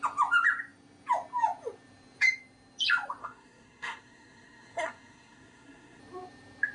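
African grey parrot calling in a string of about ten short whistles, clicks and squawks, several of them falling in pitch, the loudest in the first two seconds.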